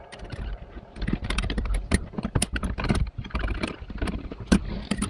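Irregular metallic clicks and clacks from a 1978 Mustang II's hand parking brake lever being worked by hand on its homemade mounting bracket, the ratchet clicking as the lever moves.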